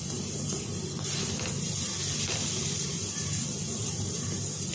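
A steady low hum and hiss, with a few faint soft ticks as a table knife cuts through set kalakand in a steel tin.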